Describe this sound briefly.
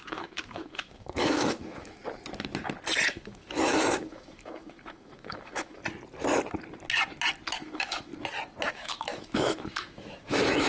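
Mealtime eating sounds: chopsticks clicking and scraping against ceramic plates and bowls in irregular short taps, with noodles slurped off chopsticks now and then.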